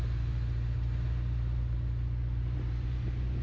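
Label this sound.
car engine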